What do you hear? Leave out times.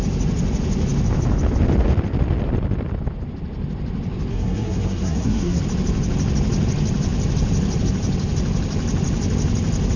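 Gyroplane on approach and landing, heard from its open cockpit: a steady rush of wind and rotor noise.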